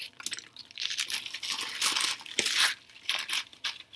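A packaging bag crinkling and rustling as it is handled and shaken to get its contents out, with small sharp crackles; the rustle is busiest for about two seconds in the middle and comes in shorter bursts near the end.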